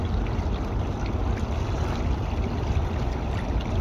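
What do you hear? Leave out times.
Steady rushing noise with a deep low rumble, even and unbroken.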